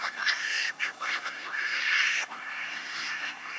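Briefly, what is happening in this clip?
A group of waterfowl calling over and over, with many calls overlapping, while being fed.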